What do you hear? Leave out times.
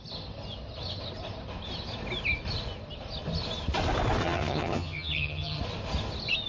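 Pigeons' wings flapping in several short bursts.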